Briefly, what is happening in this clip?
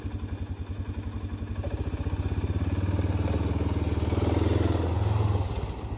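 2017 Arctic Cat VLX 700 ATV's single-cylinder four-stroke engine running with an even pulse.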